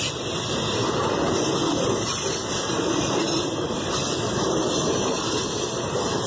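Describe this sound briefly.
Loaded freight hopper cars rolling past on the track: a steady rumble and hiss of steel wheels on the rails.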